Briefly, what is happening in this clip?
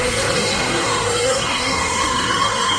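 Hydraulic drive of a truck-mounted aerial work platform raising its boom and basket.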